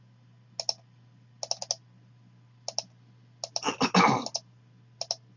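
Computer mouse and keyboard clicks, sharp and scattered, mostly in pairs and threes, over a faint steady electrical hum. About three and a half seconds in there is a louder, longer burst of noise lasting under a second.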